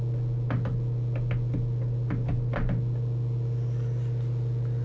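Several small clicks and knocks of hands handling bench equipment, spread over the first three seconds. Under them runs a steady low electrical hum.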